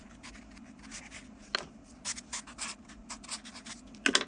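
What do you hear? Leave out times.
Graphite pencil shading on sketchbook paper.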